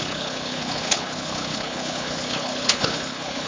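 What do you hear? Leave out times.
Engine-driven firewood saw-and-splitter running steadily.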